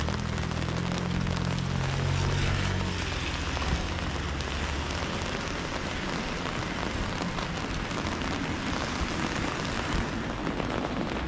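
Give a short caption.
Steady rain on a city street, an even hiss of drops.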